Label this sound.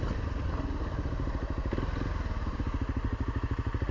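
motorcycle engine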